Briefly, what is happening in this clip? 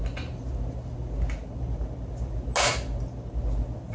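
Aluminium Manfrotto 190 tripod legs being adjusted by hand: five sharp snapping clicks of the leg locks at uneven intervals, with two short sliding scrapes of the leg sections between them.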